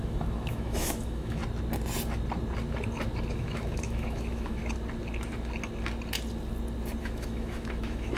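Close-miked chewing of a mouthful of braised saury and kimchi, with many scattered short mouth clicks and crunches.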